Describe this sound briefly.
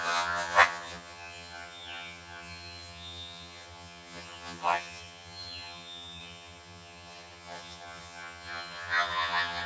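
Turkeys calling: several bursts of quick, evenly spaced notes.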